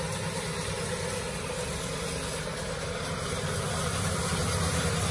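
An engine running steadily at idle, a low even hum that grows a little louder near the end.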